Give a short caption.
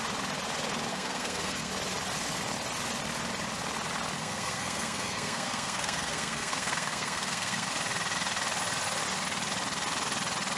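Mil Mi-35M attack helicopter's rotors and twin turboshaft engines running close by as it hovers low and rolls on the ground: a steady, loud rotor noise with a high, even turbine whine.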